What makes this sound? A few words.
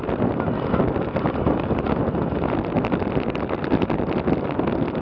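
wind noise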